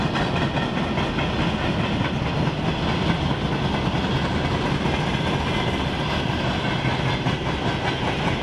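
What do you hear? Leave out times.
Freight train hauled by a VL11.8 electric locomotive rolling past, its wagons' wheels making a loud, steady rumble with clickety-clack on the rail joints.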